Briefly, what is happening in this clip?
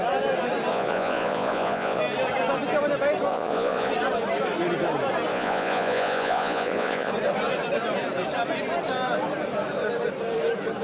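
A large crowd of men talking at once: a dense, steady babble of many overlapping voices, with an occasional voice held a little longer above the rest.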